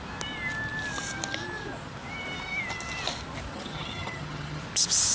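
A kitten meowing three times in thin, high-pitched cries, the first long and slightly falling. Near the end comes a loud hissing 'psst' from a person calling the cats.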